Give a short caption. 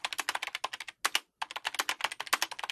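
Typing on a laptop keyboard.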